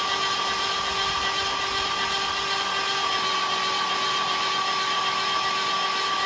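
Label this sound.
starter motor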